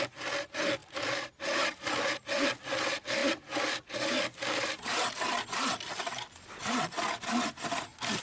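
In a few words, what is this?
bow saw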